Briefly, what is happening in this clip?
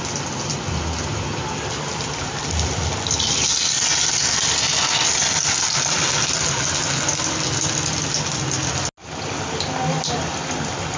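Batter-dipped potato pinwheel bites frying in hot oil with a steady sizzle.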